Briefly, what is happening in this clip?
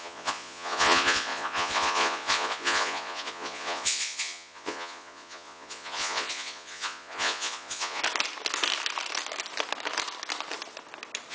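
Plastic packaging crinkling and crackling, with many sharp clicks, as a poly mailer bag is slit open with a utility knife and a clear plastic bag of filament coils is handled.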